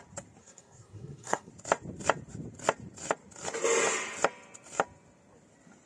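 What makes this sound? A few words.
knife chopping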